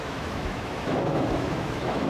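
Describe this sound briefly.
Steady, echoing rushing noise of an indoor pool hall.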